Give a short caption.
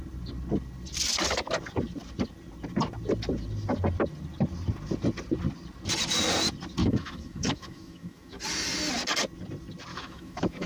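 Wood being handled: scattered knocks and clatters of plywood panels and a long wooden batten.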